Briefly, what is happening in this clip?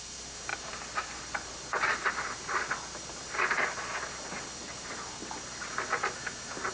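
Scattered light clinks and clatters of hand tools as someone works on an air-conditioning unit, in a quiet room.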